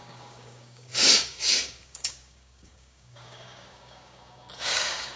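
A crying woman sniffling twice in quick succession about a second in, then drawing a longer breath near the five-second mark.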